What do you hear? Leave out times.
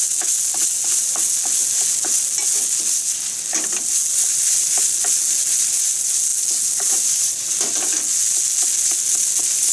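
Fried rice sizzling steadily in a frying pan while it is stirred and turned with a wooden spatula.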